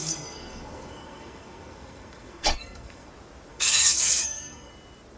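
Light clinks of small hard objects, each with a brief high ring: one at the start and a longer one about three and a half seconds in, with a sharp click between them about two and a half seconds in.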